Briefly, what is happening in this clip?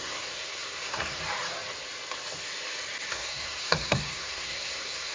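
Meat and tomato stew sizzling in a nonstick pot while a plastic spatula stirs it, knocking against the pot a few times.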